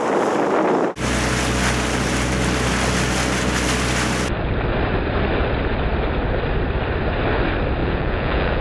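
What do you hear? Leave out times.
Wind buffeting the microphone over the steady hum of a small boat's motor and water noise.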